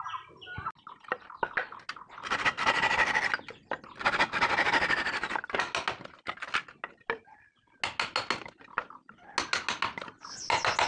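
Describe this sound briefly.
Quick runs of sharp wooden knocks as a chisel strikes ripped teak frame pieces to split them apart, with a couple of longer scraping noises between the runs.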